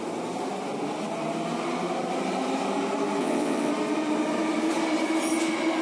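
Metro train pulling away from a station, heard from inside the car: the traction motor whine climbs steadily in pitch and grows louder as the train accelerates. A couple of brief high-pitched noises come near the end.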